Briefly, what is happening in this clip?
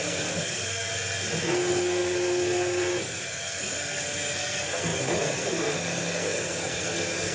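CNC milling machine cutting 1018 mild steel with a quarter-inch ball end mill under flood coolant.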